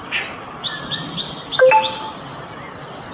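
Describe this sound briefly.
Forest ambience.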